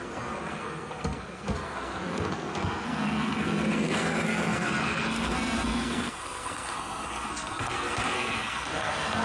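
A Bachmann 00 gauge Class 47 model diesel locomotive running on DC: its motor hums, with clicks from the wheels on the track. It is loudest a few seconds in as it passes close, then falls away suddenly just past the middle.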